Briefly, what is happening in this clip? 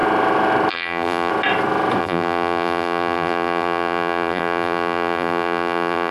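Fish cutlets being dredged in flour in an enamel tray.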